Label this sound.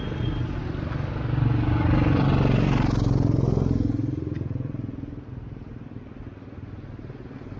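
motor vehicle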